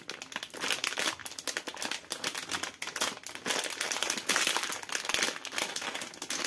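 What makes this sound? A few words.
plastic bag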